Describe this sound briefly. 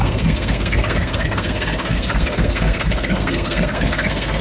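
Mitsubishi Canter dump truck's diesel engine idling, a steady low rumble.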